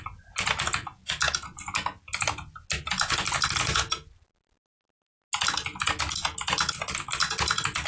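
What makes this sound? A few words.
keyboard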